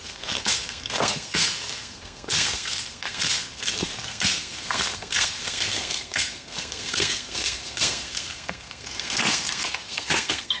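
Brush being cleared with a machete: irregular sharp chops and the crunch of dry stems and leaves, about one or two strikes a second.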